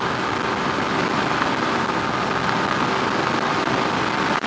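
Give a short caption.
Keeway RKS 100 motorcycle's single-cylinder engine running at highway cruising speed.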